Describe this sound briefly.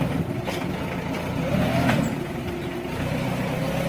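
Linde diesel forklift engine revving up and down over and over as the truck drives and maneuvers, with a whine that rises and falls with the revs. A few brief knocks.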